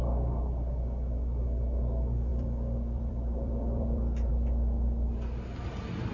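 Steady low outdoor rumble with a faint hum, and a couple of faint clicks about four and a half seconds in.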